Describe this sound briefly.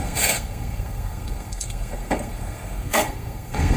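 Light clicks of wooden chopsticks against a stainless-steel pot while stirring.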